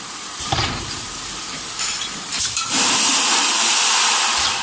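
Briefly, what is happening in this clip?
Multi-nozzle liquid filling machine running on a bowl-can line.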